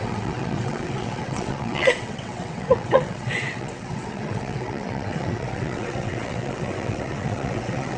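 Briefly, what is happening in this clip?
Cavalier King Charles Spaniel puppy wriggling and rolling on a fabric couch while mouthing and pawing a ball: steady rustling and rubbing.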